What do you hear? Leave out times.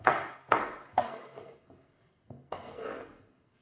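Kitchen knife chopping boiled green beans on a wooden cutting board.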